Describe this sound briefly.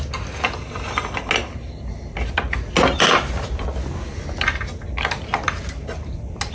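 Plastic Duplo bricks clicking and clattering as they are picked up, fitted together and set down on a wooden table: irregular light clicks.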